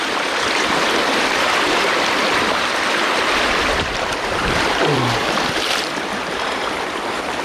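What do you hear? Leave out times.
Shallow river riffle: water rushing steadily over stones and logs close by, loud and continuous.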